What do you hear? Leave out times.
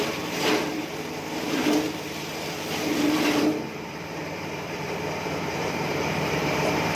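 Small single-cylinder petrol engine driving a forage chopper, running steadily while green grass is fed through the blades and chopped.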